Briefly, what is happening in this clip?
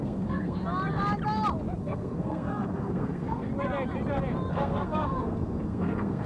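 Steady motor-and-propeller hum of a camera drone.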